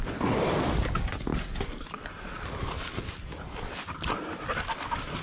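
Footsteps crunching through grass and brush, with a tracking dog panting and fabric rustling close to the microphone. A sharp crack comes about one and a half seconds in, like a twig snapping.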